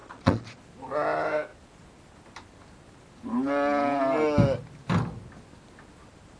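Sheep bleating twice, a short bleat about a second in and a longer one a few seconds later, with a few sharp knocks in between and just after.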